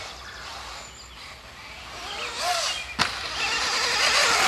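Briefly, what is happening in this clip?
Outdoor background noise with birds chirping and a few passing motor whines that rise and fall in pitch.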